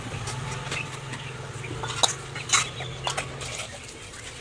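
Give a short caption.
Small clicks, taps and rustles of fingers picking pith off peeled orange segments and moving them about on plates.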